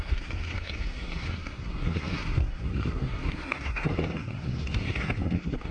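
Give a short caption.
Mountain bike descending a loose gravel trail: tyres crunching over gravel and the bike rattling, under heavy wind buffeting on the microphone.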